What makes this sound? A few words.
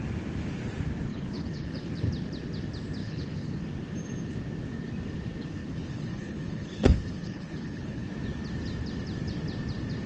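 car door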